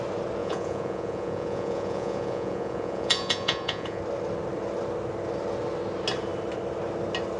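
Metal slotted spoon clinking against the side of an aluminium cooking pot while stirring a thick chicken and potato curry: a quick run of four ringing clinks about three seconds in, then single clinks later. A steady hum runs underneath.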